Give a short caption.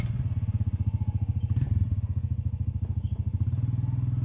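Quad ATV engine running as it is driven around the yard.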